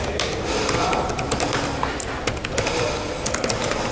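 Laptop keyboard typing: irregular, uneven keystrokes, thinning out briefly about halfway through.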